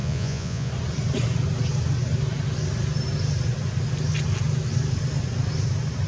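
Steady low rumble of background noise, with a few faint high chirps and soft clicks over it.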